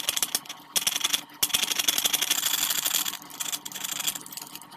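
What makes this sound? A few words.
metal scraping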